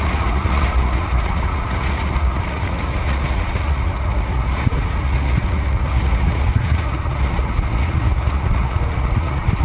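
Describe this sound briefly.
Road noise from a vehicle driving at speed, heard from a camera mounted on its outside: steady rush of tyres on pavement and wind over the microphone, with the engine running underneath.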